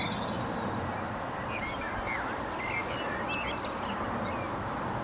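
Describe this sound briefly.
Outdoor ambience of birds chirping and calling.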